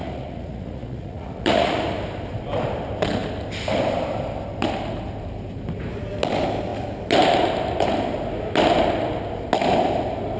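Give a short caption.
Padel rally.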